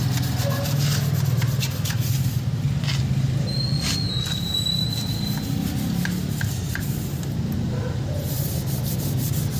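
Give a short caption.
A thin steel rod cut from a wiper blade jabbed rapidly up and down inside the tubes of a truck radiator core to scrape them clear.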